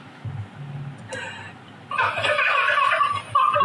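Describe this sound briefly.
A man's brief giggling.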